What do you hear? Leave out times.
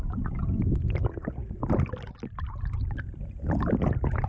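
Muffled gurgling and sloshing water heard through a submerged action camera being moved through the river, with a heavy low rumble and two louder surges.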